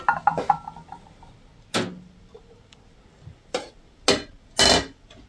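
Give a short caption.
Dishes and utensils being handled: scattered clinks and knocks.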